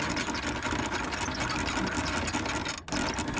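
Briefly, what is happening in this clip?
Electric anchor windlass hauling in chain.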